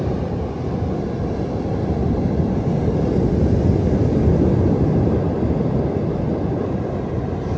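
Steady low rush of ocean surf and wind on the microphone, swelling a little around the middle.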